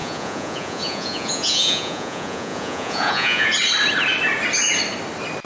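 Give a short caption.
Scattered short bird calls and chirps, several falling in pitch, with a few sharp clicks.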